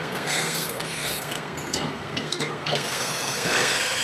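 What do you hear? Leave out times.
Drill press boring bolt holes through a cast brake disc.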